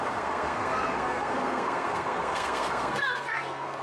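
Indistinct background chatter of children's voices, steady throughout, with a short louder voice fragment about three seconds in.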